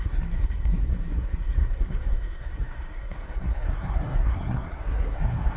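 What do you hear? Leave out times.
Boeing 737 airliner rolling out on the runway just after touchdown.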